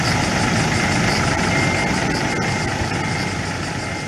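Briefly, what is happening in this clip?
Large diesel tour coach running and maneuvering at low speed.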